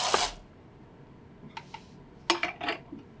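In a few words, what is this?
bidet sprayer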